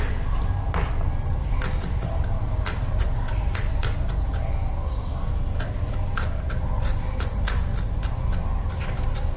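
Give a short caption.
Chef's knife chopping and mincing garlic on a plastic cutting board.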